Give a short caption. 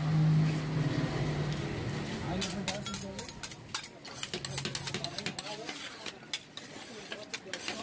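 Metal spatulas scraping and tapping on a steel cold pan as rolled ice cream base is spread and chopped.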